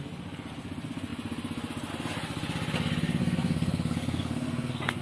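A motor vehicle engine running with a fast low pulse, growing louder to a peak about three seconds in, then easing off as it passes by.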